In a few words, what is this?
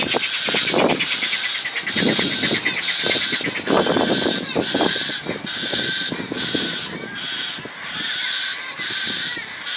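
cockatoo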